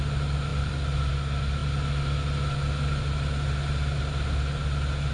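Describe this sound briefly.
Piper Pacer's piston engine and propeller droning steadily in flight, with wind rush on the outside-mounted camera.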